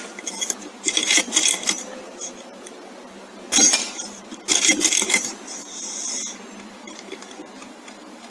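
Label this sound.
air rifle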